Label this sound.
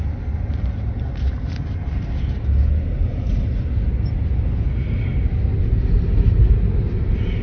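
car interior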